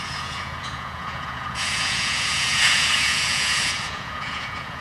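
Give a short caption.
Diesel locomotive running slowly past with its passenger coaches: a steady low engine rumble with a fine even pulse and a few sharp clicks.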